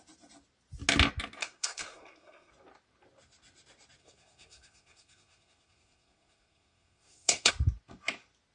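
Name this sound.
marker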